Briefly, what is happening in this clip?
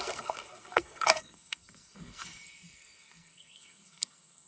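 Water splashing at a kayak's side as a smallmouth bass is released by hand.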